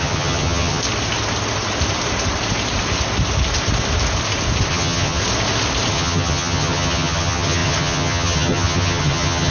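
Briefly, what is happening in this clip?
Heavy rain falling steadily in a severe thunderstorm.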